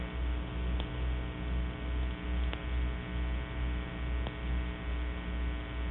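Steady electrical mains hum on an old recording cut off above about 4 kHz, with a low throb that swells and fades about twice a second and a faint click about every second and three-quarters.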